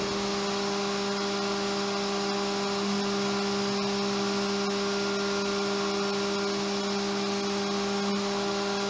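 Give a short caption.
Haas CNC mill spindle driving a small end mill through an adaptive roughing pass, cutting a pocket in a knife blade blank.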